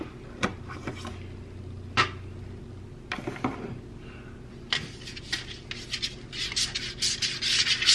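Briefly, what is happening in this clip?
Fingers rubbing butter over a dark metal baking sheet to grease it.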